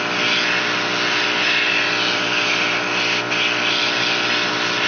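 Hot air rework station handpiece blowing steadily, a constant fan whoosh, as it heats a cracked phone touch panel to soften the adhesive holding it.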